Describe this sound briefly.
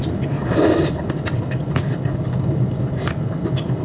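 Close-up eating sounds of green mussels in Padang sauce being sucked from their shells and chewed: many small mouth clicks and smacks, with about four louder slurps spread through.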